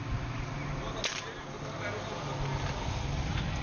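A single shot from a suppressed air rifle: one short, sharp crack about a second in, over a steady low hum.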